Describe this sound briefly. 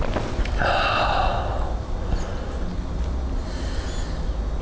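Close-miked chewing of a mouthful of ramen noodles, with wet mouth clicks throughout.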